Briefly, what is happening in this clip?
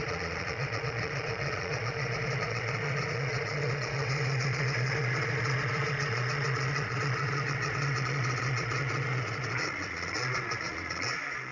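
Two-stroke engine of a vintage stand-up jet ski, just started, running steadily with a rapid crackle.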